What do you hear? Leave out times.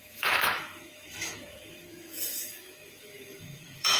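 Glass bowls clinking together as sesame seeds are tipped from a small glass bowl into a glass mixing bowl.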